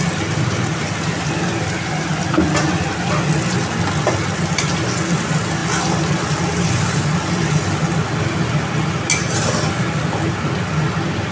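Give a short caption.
Chana and ridge gourd curry simmering in an aluminium kadai after water is poured in, stirred with a metal slotted spoon that gives a few light clicks against the pan.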